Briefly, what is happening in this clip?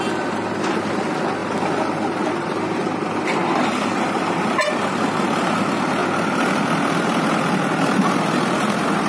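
Four-cylinder diesel engine of a Mahindra Arjun 555 DI tractor running under load with a trolley of earth, alongside a working JCB backhoe loader.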